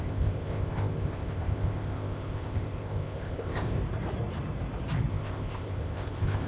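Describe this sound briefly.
Freight wagons of a passing train rolling by close: a steady rumble of steel wheels on the rails, with scattered sharp clicks and clacks from the wheels and running gear.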